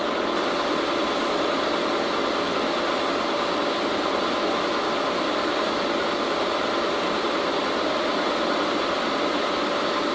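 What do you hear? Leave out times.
1952 Bullard Cutmaster vertical turret lathe running under power: a steady machine drone with a constant whine from its drive.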